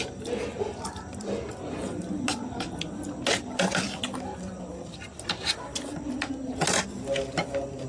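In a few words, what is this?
dishes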